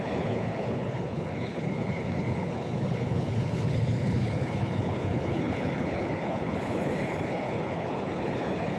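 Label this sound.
freight train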